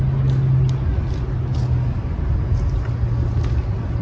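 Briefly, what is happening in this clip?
Steady low hum of an idling engine over a low rumble, with a few faint high ticks.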